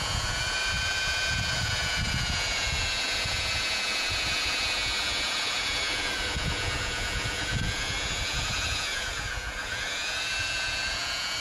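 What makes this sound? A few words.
rotary polisher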